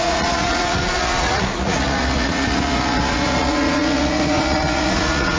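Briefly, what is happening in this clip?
BMW E46 M3's S54 straight-six race engine heard from inside the cabin, pulling hard at full throttle out of a slow corner.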